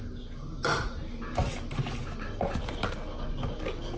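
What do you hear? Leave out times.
Plastic hair-dye bottles and caps handled and set down on a table: scattered knocks and clicks.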